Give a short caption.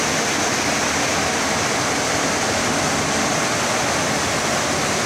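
Waterfall pouring into a rocky pool, a steady, unbroken rush of falling and churning water.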